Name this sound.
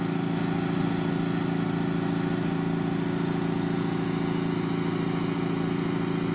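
lawn tractor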